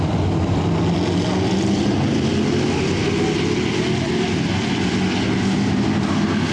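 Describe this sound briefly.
Several dirt-track bomber-class stock cars racing, engines running hard together in a loud, steady din.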